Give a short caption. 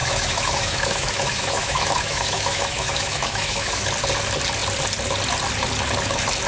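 Tabletop rain fountain running: thin streams of water fall from the overhead bar and splash steadily into the water-filled basin below.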